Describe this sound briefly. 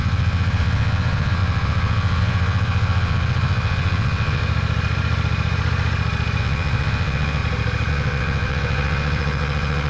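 Honda Rebel 1100's 1,084 cc parallel-twin engine idling steadily after start-up, heard through the stock exhaust.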